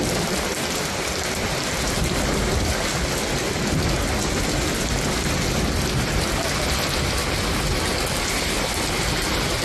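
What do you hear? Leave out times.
Steady rain falling during a thunderstorm, with deep rumbles of thunder swelling and fading several times.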